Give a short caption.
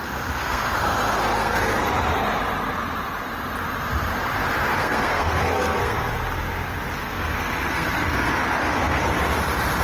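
Cars passing one after another on an asphalt road, their tyre and engine noise swelling up and fading away several times.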